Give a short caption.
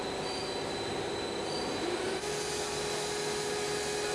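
Cable sheath extrusion line running: steady mechanical noise from the extruder and line drives, with a steady whine.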